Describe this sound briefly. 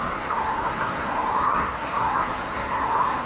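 Forest birds calling.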